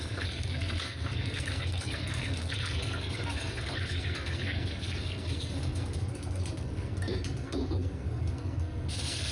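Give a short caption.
Pork jowl slices sizzling in hot oil in an iron wok over a gas burner, with a steady low hum underneath. A metal ladle scrapes and knocks against the wok now and then as the meat is stir-fried.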